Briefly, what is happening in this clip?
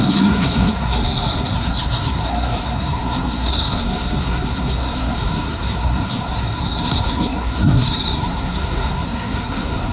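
Outdoor ambience of an open grass field: small birds chirping and insects calling.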